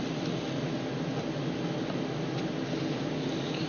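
A steady mechanical drone of running machinery, with a few faint light clicks.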